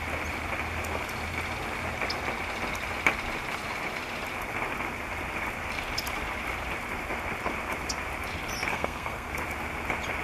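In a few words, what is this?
rain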